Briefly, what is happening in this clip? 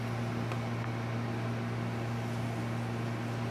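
Steady low room hum over an even hiss, as from a ventilation system.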